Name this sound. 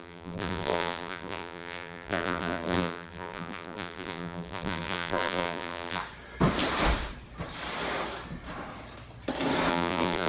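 scissors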